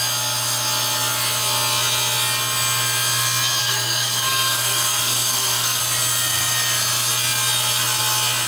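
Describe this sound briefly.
Table saw ripping a hardwood board lengthwise: the blade cutting steadily through the wood over a constant motor hum as the board is fed along the fence.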